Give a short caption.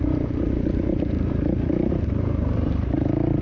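Dirt bike engine running under changing throttle, its pitch rising and falling as it revs through the rough track, with clattering from the bike over the bumps.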